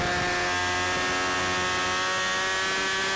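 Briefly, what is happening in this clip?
Steady whine from a motorcycle cruising on the highway, its pitch shifting slowly with engine speed.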